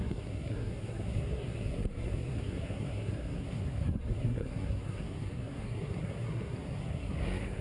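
Pickup truck engine running close by, a steady low rumble.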